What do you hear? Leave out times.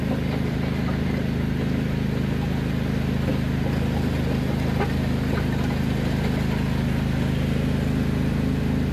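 Riding lawn mower engine running steadily at a constant speed as the mower pushes gravel with its front blade.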